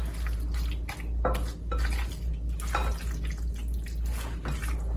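Spatula and serrated spreader knife clicking and scraping against a glass mixing bowl as a mayonnaise-dressed chicken and vegetable filling is scooped out, a few soft taps about a second apart, over a low steady hum.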